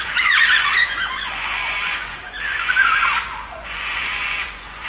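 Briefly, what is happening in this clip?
White-tailed black cockatoos calling.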